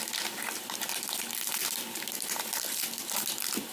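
Foil wrapper of a Pokémon trading-card booster pack crinkling as it is opened and the cards are pulled out: a quick, irregular run of sharp crackles.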